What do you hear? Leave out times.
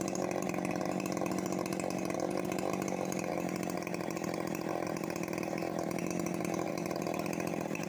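Two-stroke chainsaw running.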